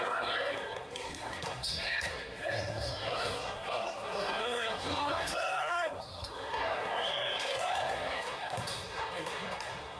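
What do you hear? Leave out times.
Volleyball rally in a gym: sharp knocks of the ball being hit and landing, squeaks and shouts from the players, echoing around the hall.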